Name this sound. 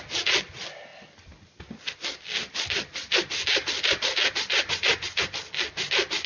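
sawing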